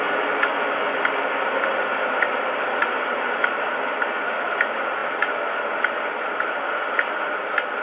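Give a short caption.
Model HST power car's DCC sound decoder playing a Paxman VP185 engine sound file through the model's small speaker.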